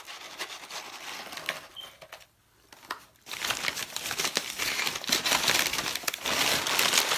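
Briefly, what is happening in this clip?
Paper fast-food packaging rustling and crinkling in two long stretches as McDonald's fries are tipped out of their carton. Quieter eating sounds follow, with a sharp click and a short rustle later on.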